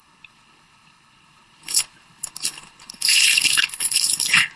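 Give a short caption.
Chunky necklace of flat stone disc beads clattering and rustling as it is handled and set down. A few light clacks come first.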